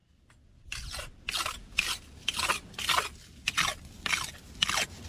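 Machete blade being sharpened on a flat stone: quick back-and-forth scraping strokes, about two to three a second, beginning about half a second in.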